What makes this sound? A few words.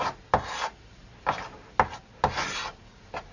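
utensil and bowl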